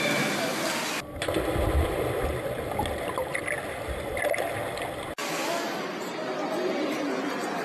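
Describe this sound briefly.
Voices chattering and echoing around an indoor swimming-pool hall, with the splash of swimmers racing freestyle.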